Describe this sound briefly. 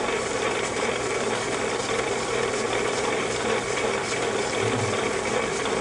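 Motorised microfilm reader fast-winding its film: the transport motor and reel mechanism run steadily, with a fine, rapid rattle over an even hum.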